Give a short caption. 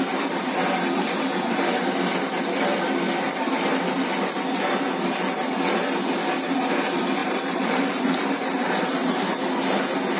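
Homemade mini dishwasher running: a 12-volt submersible pump drives a spinning garden-sprinkler head that sprays water over dishes inside a closed plastic box. It makes a steady hiss of spraying water mixed with the pump's motor noise.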